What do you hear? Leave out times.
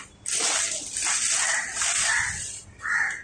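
A clear plastic packaging bag crinkling and rustling as the ring light inside it is handled.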